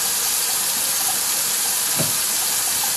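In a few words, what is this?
water tap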